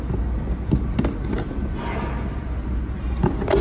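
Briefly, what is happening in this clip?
Small clicks and rustles of hands handling servo-style plugs and wiring inside a foam airframe.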